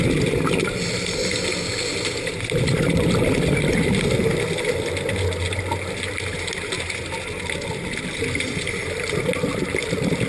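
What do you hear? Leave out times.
Scuba diver breathing through a regulator underwater.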